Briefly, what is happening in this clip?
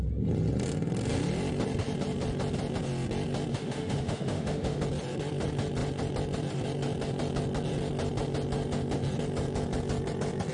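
Modified Toyota Mark II's engine revved up and held at high revs, with its exhaust popping and crackling rapidly and continuously from a pops-and-crackles setting switched on for show.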